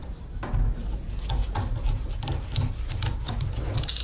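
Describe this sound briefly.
Steel tools clicking and scraping on the rusty receiver of an old airgun as a screwdriver bit works at its seized screws, with a few sharp knocks.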